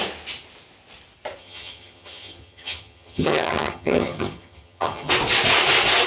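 Objects handled and set down on a tiled kitchen counter, with a few sharp clatters about three seconds in. Near the end a steady rush of running water starts.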